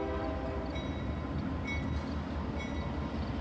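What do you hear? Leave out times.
BNSF GE C44-9W (Dash 9-44CW) diesel locomotives running with a steady low rumble that grows as the stack train approaches.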